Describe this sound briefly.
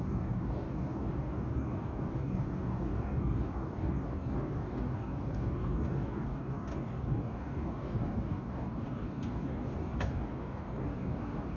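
Steady cabin noise inside an Airbus A380 airliner, a low, even rush of air and engines, with a few faint clicks.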